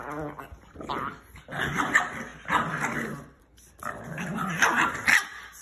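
Two Boston Terrier puppies play-fighting, growling and yipping at each other in about five short bursts.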